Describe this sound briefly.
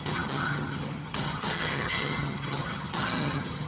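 Boxing gloves punching a hanging punching bag: irregular thuds and slaps, some in quick flurries of several blows, over a steady low hum.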